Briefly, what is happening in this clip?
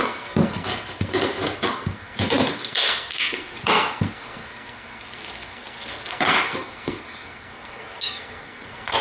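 Flat pry bar levering up an old metal carpet transition strip: irregular metallic clinks, knocks and scrapes as the bar bites under the strip and it comes loose from the floor.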